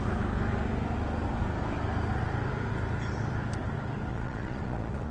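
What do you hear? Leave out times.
Steady outdoor street background noise with distant traffic.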